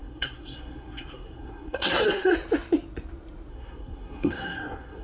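Brief nonverbal vocal outbursts from people close to a phone microphone: a loud cluster about one and a half seconds in and a shorter one about four seconds in. A faint steady hum runs underneath.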